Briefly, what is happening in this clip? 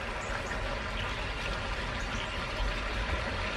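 The contents of a hot wok (vegetables in escabeche sauce) sizzle and bubble with a steady hiss, with a few faint ticks.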